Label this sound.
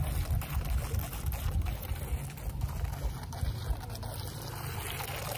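RC boat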